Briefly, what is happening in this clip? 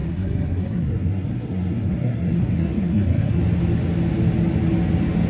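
A train's low rumble and motor hum, growing steadily louder as it approaches.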